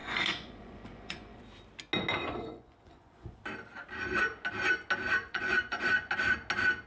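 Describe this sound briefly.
Steel being struck with a hammer on an anvil.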